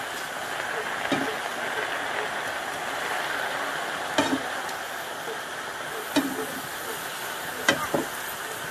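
Chopped leafy greens sizzling in a pan over a wood fire, with a steady hiss, while a wooden spatula stirs them and knocks sharply against the pan about every second or two.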